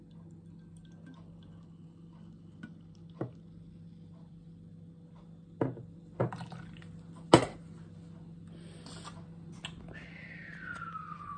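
Beer poured from a can into a pint glass: a faint pour and fizz, with several clinks and knocks of can and glass, the sharpest about seven seconds in. A tone falls in pitch near the end.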